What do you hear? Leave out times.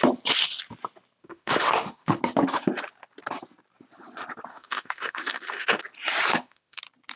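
Repeated bursts of tearing, crinkling and scraping as a sealed Panini Prizm Jumbo hobby box of basketball cards is ripped open.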